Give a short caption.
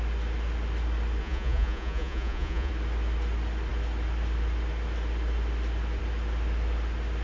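Steady mechanical hum and rush with a deep rumble and a few held tones, unchanging throughout.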